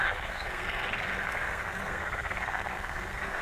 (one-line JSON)
{"title": "Linum, Fehrbellin, Allemagne - Frog Chorus", "date": "2022-04-19 12:30:00", "description": "Frog chorus recorded along ponds at Linum, Brandeburg (the \"Stork village\")\nZoom H5 + Audio Technica BP4025", "latitude": "52.77", "longitude": "12.88", "altitude": "33", "timezone": "Europe/Berlin"}